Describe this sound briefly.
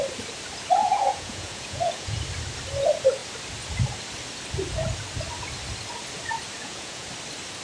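Steady rush of a tall waterfall pouring into a plunge pool, with scattered short faint calls over it and uneven low rumbles.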